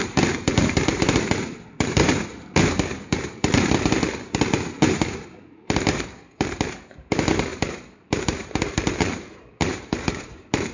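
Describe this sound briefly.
Aerial fireworks display.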